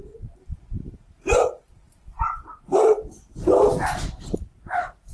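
Dogs barking: a run of separate barks over a few seconds, the loudest about two and a half and three and a half seconds in.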